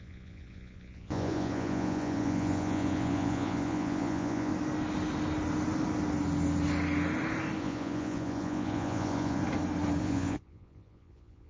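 New Holland LS170 skid steer's engine running hard with a steady, even drone while the loader lifts a round bale into a ring feeder. It cuts in sharply about a second in and drops off suddenly near the end, leaving a quieter engine hum.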